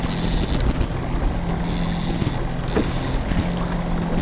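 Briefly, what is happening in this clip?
Boat motor running steadily at trolling speed.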